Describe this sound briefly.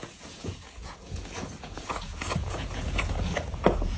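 Boerboel puppies playing: scuffling, with scattered short knocks and steps.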